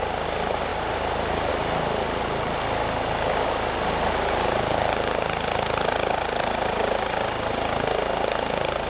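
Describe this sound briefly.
Airbus H135 P3 helicopter's twin Pratt & Whitney PW206B3 turboshaft engines and main rotor running steadily while it sits on the ground, rotor turning.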